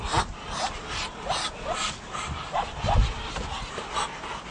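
Muscovy ducks making short rising peeps, about two a second, with breathy hissing mixed in, and a dull thump about three seconds in.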